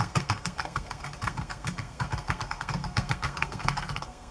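Fast typing on a computer keyboard: quick, irregular keystrokes that stop shortly before the end.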